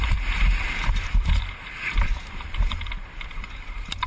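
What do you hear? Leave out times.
Wind buffeting a helmet-mounted camera's microphone during a downhill mountain bike run, with the bike rattling over a rough dirt trail.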